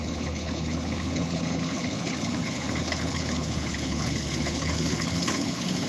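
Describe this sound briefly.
Rice combine harvester's engine running steadily, growing louder as the machine comes closer.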